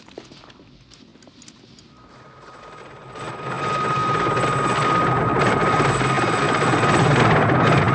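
Military helicopter approaching: faint at first, then from about one and a half seconds in it grows louder into a steady rotor throb with a high turbine whine.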